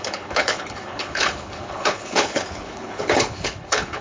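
Plastic outer cover of an HP LaserJet P1020 Plus printer knocking and clicking as it is handled and fitted onto the metal chassis: a string of separate knocks, the loudest a little past three seconds in.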